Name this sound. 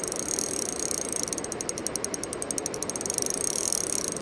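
fishing reel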